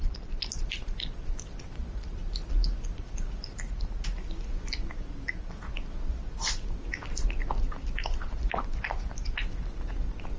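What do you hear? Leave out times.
Domestic cat eating wet cat food up close: steady wet chewing and smacking, made of many small quick clicks, with a couple of louder bites.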